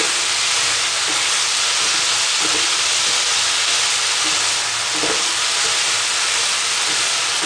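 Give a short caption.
Chicken pieces with onion, tomato and spices sizzling in oil in a pan.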